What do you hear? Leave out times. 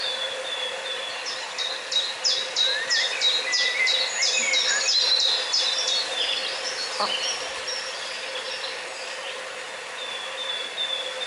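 Songbirds singing in the surrounding trees and scrub.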